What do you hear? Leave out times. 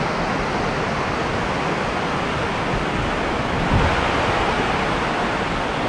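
Steady rush of spring water cascading over rocks in whitewater rapids, Greer Spring's outflow heard from the slope above.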